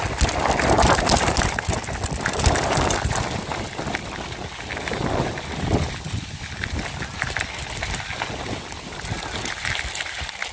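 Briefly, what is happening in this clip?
Bicycle ridden over a dirt and gravel path, with wind on a handlebar-held phone microphone and tyre and frame rattle.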